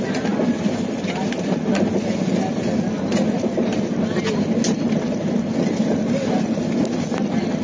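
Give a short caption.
Passenger train running, heard from inside the coach: a steady rumble of wheels on rails with scattered sharp clicks and knocks.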